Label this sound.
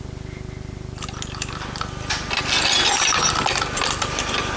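kinetic sculpture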